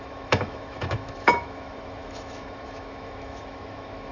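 Metal kitchen tongs clacking against a nonstick frying pan three times while turning a frying bun in oil: about half a second in, then twice more within the next second, the last with a short metallic ring. A steady faint hum runs underneath.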